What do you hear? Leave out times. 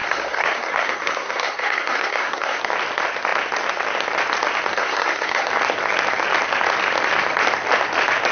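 Crowd applauding: many hands clapping steadily.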